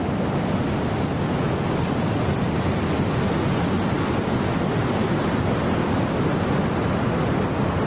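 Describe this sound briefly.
Water pouring over a dam spillway.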